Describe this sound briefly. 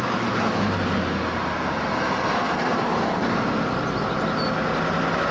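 Diesel engine of an AEC Routemaster coach (RMC) running as the bus approaches along the road, with traffic noise.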